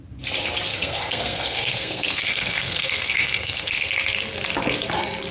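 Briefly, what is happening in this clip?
Batter-coated pomfret deep-frying in hot oil in a kadai: a steady sizzle full of crackles.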